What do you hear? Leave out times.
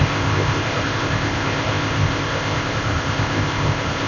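Steady electric hum of a kitchen fan running, with a low drone that holds unchanged throughout.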